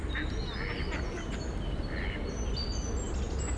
Borbeck - Mitte, Essen, Deutschland - essen, schloß borbeck, lake with ducks
Im Schloßpark Borbeck an einem Ententeich.
In the Park of Schloß Borbeck at a lake with ducks.
Projekt - Stadtklang//: Hörorte - topographic field recordings and social ambiences
Essen, Germany, 18 April 2014, 14:30